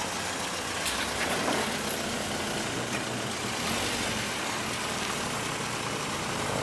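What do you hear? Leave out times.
1984 Volkswagen Jetta GLI two-door's four-cylinder engine running steadily at low revs as the car rolls slowly past.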